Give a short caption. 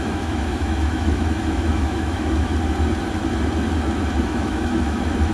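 Cheap Chinese 8 kW diesel air heater running, a steady low mechanical drone that grows slightly louder over time.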